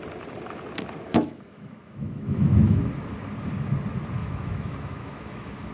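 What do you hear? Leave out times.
Heavy rain pouring steadily in a thunderstorm.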